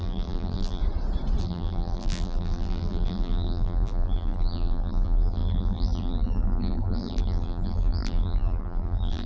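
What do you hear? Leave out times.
Many small birds chirping in short high notes over a steady low rumble.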